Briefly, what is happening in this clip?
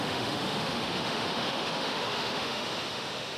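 Sea waves breaking on a shingle beach, in two swells: one fades out.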